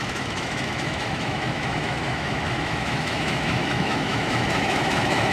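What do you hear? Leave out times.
MLW diesel-electric locomotive passing by with its engine running.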